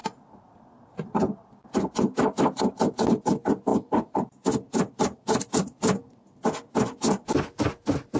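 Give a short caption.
Steel cleaver chopping onion and spring onion on a wooden cutting board.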